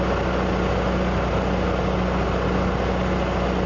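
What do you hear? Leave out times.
An engine running steadily on a diving boat: a constant low drone with an even noise over it, unchanging throughout.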